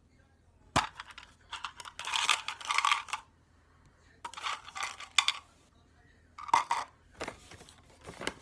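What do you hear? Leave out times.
Plastic packaging crinkling and rustling in irregular bursts as chocolates are unwrapped and walnuts are taken from a large plastic bag, with a few light clicks of pieces dropped into a plastic yogurt cup.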